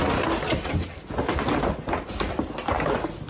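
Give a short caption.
Large paper grocery bag rustling and crinkling in bursts as it is opened and rummaged through, with a few knocks as items are taken out and set down.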